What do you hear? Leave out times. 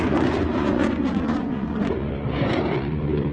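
Fighter jet's engines running loud as it flies overhead.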